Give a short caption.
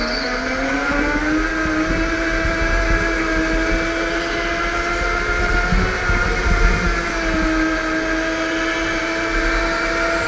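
Go-kart motor heard from the driver's seat while lapping, a steady pitched whine that drops sharply a few times as the kart slows for corners and climbs back as it speeds up again.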